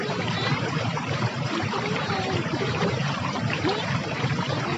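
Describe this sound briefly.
Steady, even rushing noise, like flowing water, with a few faint high chirps.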